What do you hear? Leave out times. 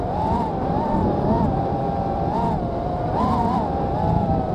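An FPV racing quadcopter's brushless motors and propellers whine, heard from its onboard camera, with the pitch rising and falling as the throttle changes.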